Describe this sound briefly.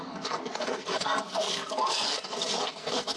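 Close-miked eating sounds.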